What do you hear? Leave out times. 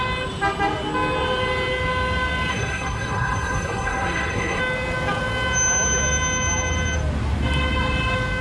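Several car horns sounding together in long, steady, overlapping tones over the low rumble of traffic.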